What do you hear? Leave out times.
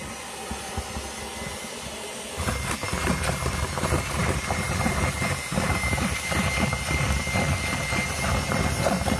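Handheld vacuum cleaner running steadily with a high motor whine, sucking up water beads that clatter through its nozzle.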